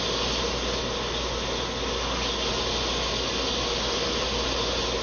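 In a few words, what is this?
tap water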